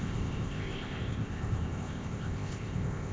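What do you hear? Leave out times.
Steady background din of a busy street-side restaurant kitchen, a traffic-like rumble.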